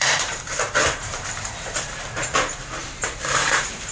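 Plastic parcel wrapping crinkling and crackling as it is handled and opened by hand, with one sharp snap about a quarter second in and scattered short crackles after.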